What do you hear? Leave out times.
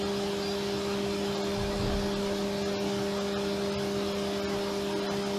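CNC mill slotting titanium with a tiny 3/64-inch four-flute end mill under flood coolant: a steady hum from the spindle over an even hiss of coolant spray, with the cut itself faint enough that it is hard to hear.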